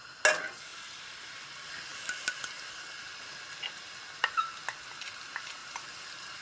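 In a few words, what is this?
frying onion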